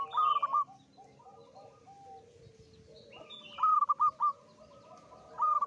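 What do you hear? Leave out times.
Male zebra dove (perkutut) singing.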